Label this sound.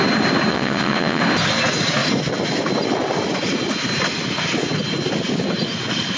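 steam locomotive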